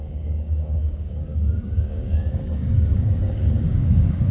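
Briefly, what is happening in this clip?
Boeing 737-800's CFM56 turbofan engines at takeoff power as the jet rolls down the runway.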